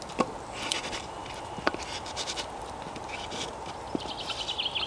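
Light taps and knocks of a spice shaker and raw potato slices being handled on a wooden chopping board, a few separate clicks. A quick series of high chirping notes comes in near the end.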